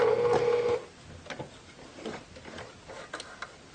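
Sewing machine running steadily at speed, stitching; it stops about half a second in, leaving a few faint clicks.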